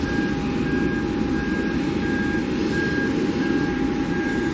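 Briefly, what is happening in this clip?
A small Cessna business jet's turbofans at takeoff power through the takeoff roll and lift-off: steady engine noise with a steady whine.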